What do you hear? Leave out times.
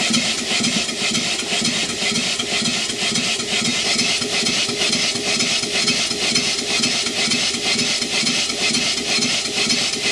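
Large single-cylinder horizontal model steam engine with a slide valve, running smoothly at a steady speed: a fast, even beat with a hiss throughout.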